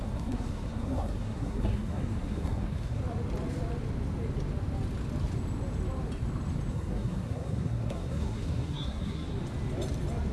Pollock Theater, Isla Vista, CA, USA - Pollock Theater Lawn
This is a recording from the lawn outside of Pollock Theater while water polo practice and classes are going on.
California, USA, 16 October 2019, 11:20